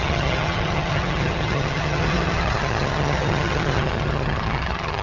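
Ford 7710 tractor's diesel engine running steadily.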